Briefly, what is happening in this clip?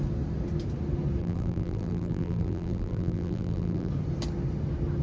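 Steady low hum in the cabin of a parked Airbus A321-231, with a few light clicks over it.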